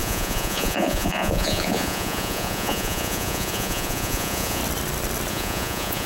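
A few light knocks and clicks about a second in as a plastic shotgun shell hull and a wooden rod are handled and set down beside the metal die of a hand shell-loading press. Then only a faint steady background.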